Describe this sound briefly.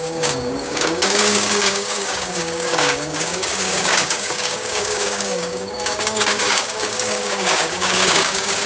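Vacuum cleaner running on carpet with a steady motor whine and wavering lower tones beneath it, crackling and rattling as it sucks up a crunchy mix of cereal, confetti and small debris.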